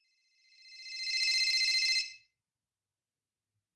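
A phone ringtone ringing once: several steady high pitches swell louder over about a second and cut off about two and a half seconds in.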